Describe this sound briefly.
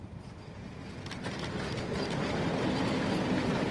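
A passenger train hauled by BR Class 31 diesel locomotives.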